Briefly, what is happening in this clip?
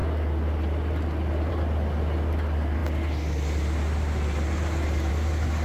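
Vehicle driving along a rough, stony mountain track, heard from inside the cab: a steady low engine drone with rumble from the rough road.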